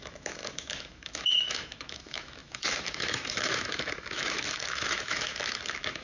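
Clear plastic packaging bag around a hair bundle crinkling as it is handled and twisted open. There is a sharp click about a second in, and the crinkling gets louder and denser from about two and a half seconds in.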